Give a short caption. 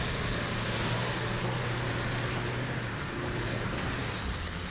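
Nissan Navara pickup's engine running hard at high revs, its tyres spinning in deep mud with a steady rush of churning and flung mud.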